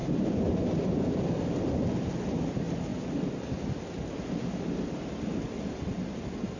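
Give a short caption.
Passing thunderstorm.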